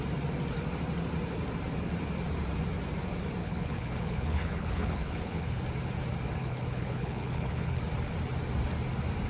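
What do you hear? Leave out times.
The Cummins ISB 6.7 diesel of a BCI Citirider 12 bus running steadily under way, with tyre and road noise, heard from inside the passenger cabin.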